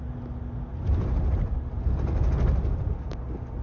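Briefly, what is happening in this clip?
Inside a moving bus: a steady low engine and road rumble.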